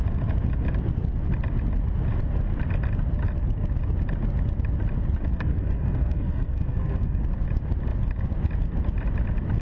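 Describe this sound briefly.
Airflow over a hang glider in flight buffeting the wing-mounted camera's microphone: a steady, loud, low wind rumble that never lets up.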